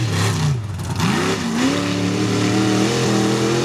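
Lifted mud truck's engine revving hard as it spins its tires through a dirt pit. The pitch rises and falls twice in the first couple of seconds, then holds at high revs.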